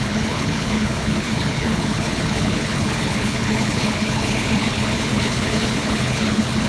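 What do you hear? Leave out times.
Paper machine running in production at about 810 m/min, making 80 gsm paper: a steady, loud mechanical roar with a constant low hum.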